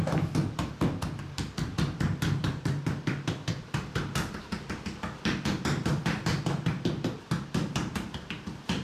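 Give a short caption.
A hand patting and slapping pastry dough flat on a cloth-covered wooden table.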